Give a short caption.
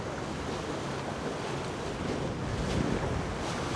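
A Fairline Targa 52 motor yacht's engines drone steadily as it runs past at speed, over the rush of its bow spray and wake, with wind buffeting the microphone.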